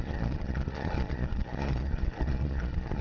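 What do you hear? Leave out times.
Steady low rumble of wind on the microphone of a camera riding on a recumbent bicycle at speed.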